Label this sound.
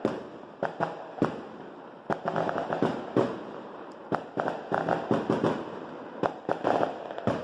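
fireworks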